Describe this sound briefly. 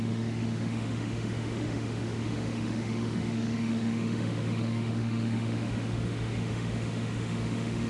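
Steady drone of a small propeller airplane's engine, heard from inside the cabin.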